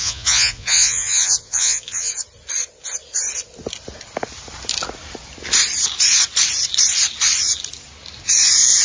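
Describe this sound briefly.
Aerosol spray-paint can hissing in many short bursts.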